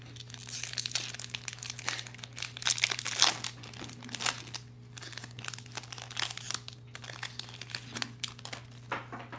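Foil trading-card pack wrapper crinkling and tearing as it is ripped open by hand, in irregular crackles that are loudest about two and a half seconds in, then rustling as the cards are pulled out.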